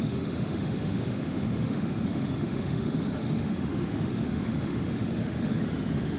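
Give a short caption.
Steady cabin noise inside an Airbus A330-900neo descending with flaps extended: a deep, even rush of air and Rolls-Royce Trent 7000 engine noise.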